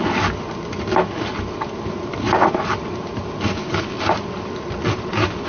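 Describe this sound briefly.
Chef's knife slicing a head of green cabbage into thin strips on a plastic cutting board.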